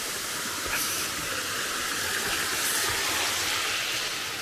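Steady rush of falling water from a waterfall and stream in the gorge below, swelling a little in the middle, with a couple of faint knocks.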